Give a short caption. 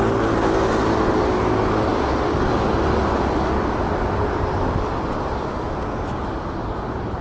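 City street traffic noise, steady throughout. A motor vehicle passes close.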